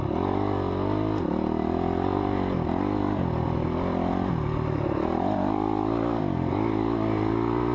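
Honda CRF250X dirt bike's four-stroke single-cylinder engine under way, its pitch rising and dropping back several times as the rider works the throttle.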